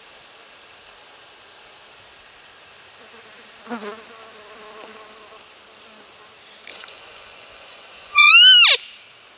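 Roe deer lure call blown near the end: a short, loud bleat that rises briefly and then slides steeply down in pitch, with a second one just starting as it ends. It imitates a roe's call to draw in a rutting buck. A faint insect buzz runs underneath.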